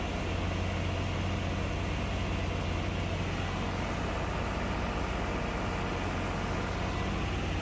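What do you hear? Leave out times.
30 kW generator running steadily under load during a load bank test, a constant low engine hum, together with the even rush of the load bank's cooling fans.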